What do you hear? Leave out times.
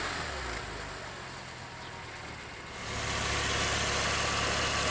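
A 2002 Porsche 911 Carrera's 3.6-litre flat-six is revved several times in two bursts, its pitch climbing and falling with each blip, heard first at the tailpipes.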